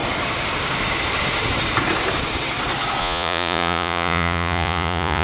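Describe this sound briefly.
Go-kart engine running at low, fairly steady revs as the kart rolls slowly into the pits.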